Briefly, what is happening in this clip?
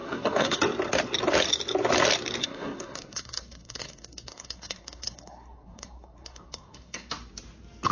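Bottled iced coffee poured over ice cubes in a glass mason jar, with the ice clinking and crackling against the glass.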